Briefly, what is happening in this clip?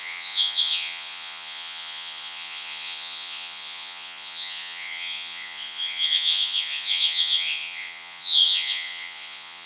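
Small birds chirping and twittering in repeated bursts of quick, high, sweeping notes over a steady background hiss.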